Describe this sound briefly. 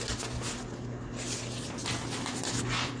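A sheet of printer paper rustling and crackling as it is picked up and waved about: a run of short, irregular crinkles.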